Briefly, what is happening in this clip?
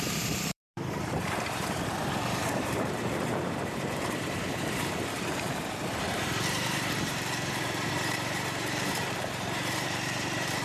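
Motorcycle engine running while riding, with a steady low hum under a dense noise.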